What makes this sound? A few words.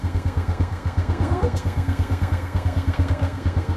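dog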